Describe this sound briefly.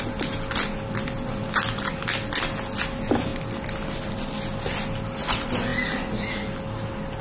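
Cooked, partly charred banana-leaf parcels being peeled open by hand: soft crinkling and scattered papery crackles at irregular intervals, over a faint steady hum.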